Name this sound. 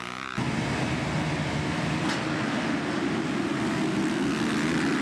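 motorcycle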